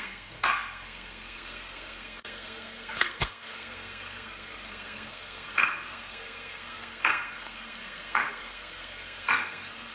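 Pneumatic brad nailer firing brads into carved hardwood trim: a series of short, sharp shots, irregularly spaced a second or more apart, with a close pair about three and a half seconds in. A steady hum runs beneath.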